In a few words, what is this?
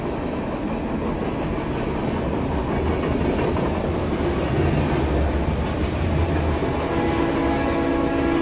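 freight train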